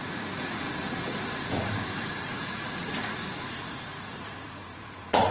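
Running water in a tiled restroom swells and fades, with a small knock about one and a half seconds in. Near the end a door bangs shut hard and rings briefly off the tiles.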